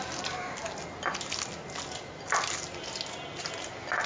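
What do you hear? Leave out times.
A hand squeezing and mixing wet minced chicken in a bowl: irregular wet squelches and small slaps.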